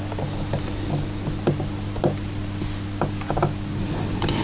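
Watchmaker's screwdriver working the small screws of a Seiko 6139 chronograph movement's automatic winding bridge: a few scattered faint ticks and clicks of metal on metal, over a low steady hum.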